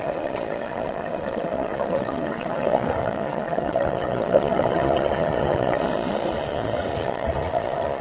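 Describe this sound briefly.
Underwater sound picked up through a compact camera's housing.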